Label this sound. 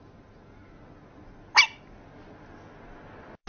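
puppy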